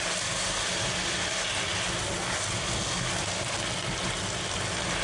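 Seasoned vegetables sizzling in a stainless steel wok as they are stir-fried, with a spatula stirring and scraping against the pan; a steady hiss with light scrapes.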